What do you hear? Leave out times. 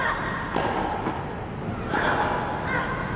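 Tennis balls being struck by rackets in a baseline rally on grass.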